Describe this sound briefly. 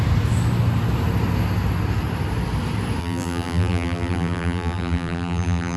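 Diesel-locomotive-hauled commuter train passing close by.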